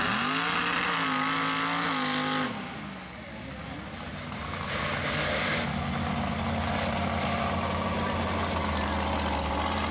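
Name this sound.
truck engine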